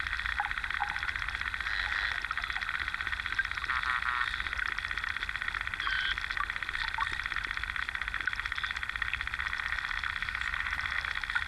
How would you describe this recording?
underwater recordings in city's park